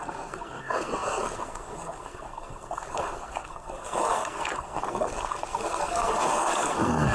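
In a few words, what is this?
water splashing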